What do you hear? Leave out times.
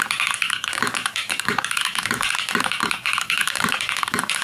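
Fast, continuous typing on a custom mechanical keyboard: an SBL with an aluminium plate, stock SWK Mocha switches, CRP keycaps, TX stabilisers and no foam.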